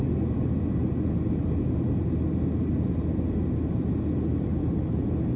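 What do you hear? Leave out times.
Steady cabin drone of a Boeing 737-700 in flight, heard inside the cabin: the CFM56-7B jet engines and the rush of air over the fuselage make a deep, even rumble with a faint steady whine above it.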